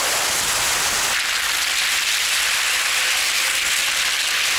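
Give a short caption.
Steady, loud hiss of wind and wet tyre noise picked up by a camera mounted on the outside of a car driving through a muddy, waterlogged track.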